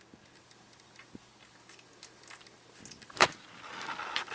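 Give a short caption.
Newspaper bedding crackling and rustling as one-week-old Finnish Lapphund puppies squirm and twitch in their sleep.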